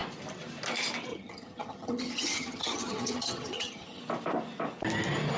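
Sharp metallic clanks and rattles of a steel band saw blade being handled on a band sawmill's large wheel. The loudest clank comes about a third of half a second in, and a steadier noise comes in near the end.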